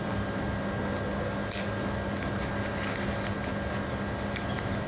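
Banana leaf folded and tucked shut by hand: a few faint crinkles and clicks, the clearest about one and a half seconds in, over a steady low hum.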